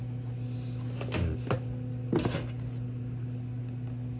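Plastic DJI drone remote controller being handled: a few soft rubs and taps, then one sharp plastic click a little over two seconds in. A steady low electrical hum runs underneath.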